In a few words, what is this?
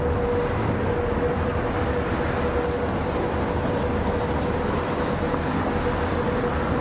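diesel locomotive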